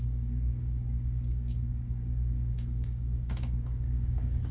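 A small Phillips screwdriver clicks irregularly, about six times, against a screw and the metal bottom cover of an Asus UX303L laptop as the screw is undone. A steady low hum runs underneath.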